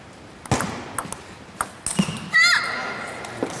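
Table tennis ball clicking off paddles and the table several times in the first half, then a short high-pitched sound with a falling pitch.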